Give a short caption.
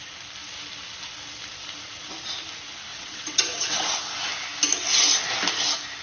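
Thick taro stolon and potato curry sizzling in a kadai.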